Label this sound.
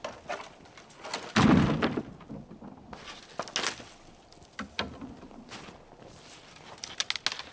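hand saw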